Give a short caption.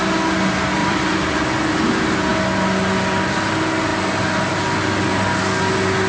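Plastic sheet extrusion line running: a steady machine drone of motors and drives, several even hums at different pitches over a constant noisy rush.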